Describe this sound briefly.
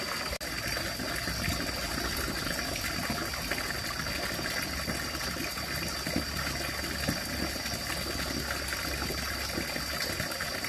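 Steady rush of flowing water.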